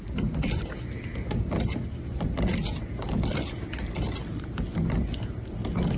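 A knife cutting into a whole steelhead during filleting: irregular scraping strokes and clicks, about one or two a second, as the blade works along the fish.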